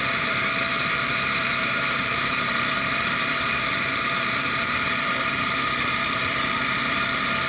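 Snowmobile engine idling steadily, with an even, unchanging running note.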